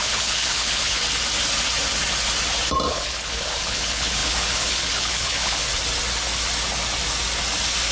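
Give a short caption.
Food dropped into a pot of hot oil and caramelizing brown sugar, sizzling loudly. The sizzle starts suddenly and slowly dies down to a crackling fry.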